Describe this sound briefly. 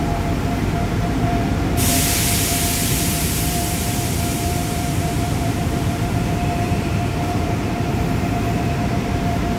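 A new Seoul Line 5 subway train with PMSM traction motors, heard from inside the passenger car while it runs.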